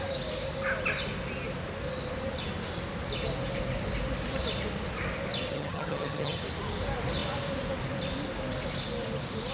Ικονίου, Λυκούργου Θρακός και, Ξάνθη, Ελλάδα - Park Megas Alexandros/ Πάρκο Μέγας Αλέξανδρος- 09:30
Quiet ambience, birds singing, person passing by, light traffic.
Περιφέρεια Ανατολικής Μακεδονίας και Θράκης, Αποκεντρωμένη Διοίκηση Μακεδονίας - Θράκης, 12 May 2020